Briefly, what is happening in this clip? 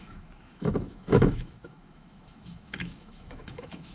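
Scattered knocks, taps and rustling as a cable is handled and routed around plastic engine-bay parts.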